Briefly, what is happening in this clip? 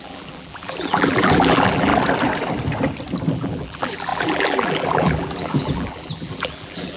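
Kayak paddle strokes: the blades dipping into and pulling through shallow river water.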